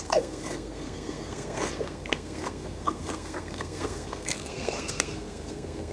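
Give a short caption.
Biting and chewing a crunchy stuffed cookies-and-cream chocolate bar close to the microphone.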